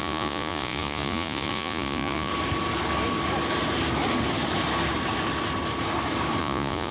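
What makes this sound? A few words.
concrete pump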